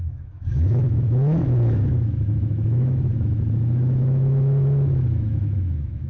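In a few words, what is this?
car engine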